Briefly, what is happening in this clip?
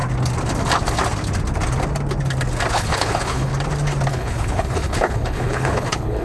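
Opel Corsa A GSI rally car heard from inside the cabin on a gravel track: the four-cylinder engine running under load, its pitch dropping and rising a few times with lifts and gear changes, over a constant rattle and patter of gravel and stones striking the underbody.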